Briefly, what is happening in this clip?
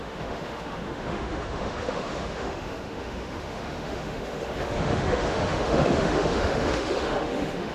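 Small waves washing and breaking against the boulders of a rock jetty.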